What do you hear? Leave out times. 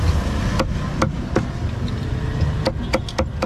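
Cleaver chopping on a wooden chopping block: a few single chops.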